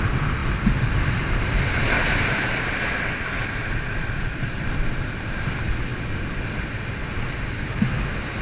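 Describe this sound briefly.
Wind buffeting the microphone over the steady rush of water and surf.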